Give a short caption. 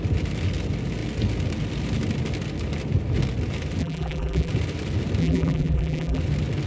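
Rain on a moving car and tyres on a wet road, with a steady low rumble of engine and road noise, heard from inside the car.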